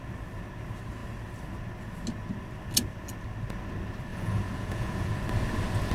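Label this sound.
car interior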